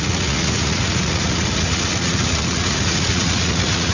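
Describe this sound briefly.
1961 McCormick Deering 101 Bean Special combine running steadily while harvesting soybeans.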